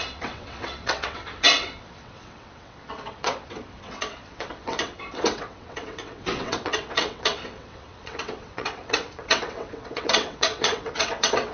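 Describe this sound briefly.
A ratchet wrench clicking in quick runs with short pauses as nuts are turned on the steel threaded rods of a radio mounting bracket, with occasional metal clinks of the tool.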